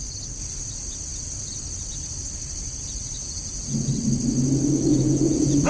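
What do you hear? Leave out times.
Crickets chirping steadily in the night.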